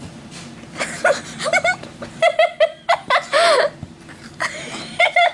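Children giggling and laughing in short high-pitched bursts, starting about half a second in and loudest about halfway through.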